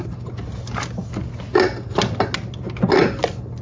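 A few sharp clicks and knocks of hard parts meeting as a fuel filter component is worked back up into its housing and seated. The loudest come about two seconds in and again a little after three seconds.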